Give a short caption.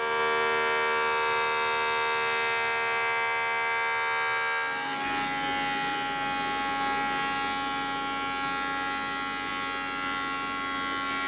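Stationary woodworking machines running with a steady whine of several held tones.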